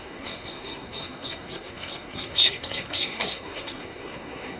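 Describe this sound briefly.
A songbird singing.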